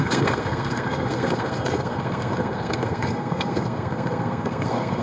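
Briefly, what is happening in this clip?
A steady low motor-like drone with scattered knocks and splashes from a fish trap being handled on a wooden boat on the water.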